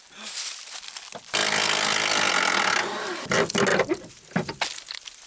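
Cordless impact wrench hammering a fastener loose on a junkyard Honda Civic's rear wheel: one steady buzzing run of about a second and a half, starting near one and a half seconds in.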